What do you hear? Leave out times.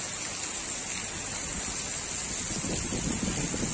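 Heavy rain falling steadily, a dense even hiss.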